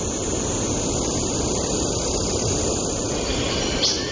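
Steady rushing background noise with no clear pitch, with a short rising high chirp near the end.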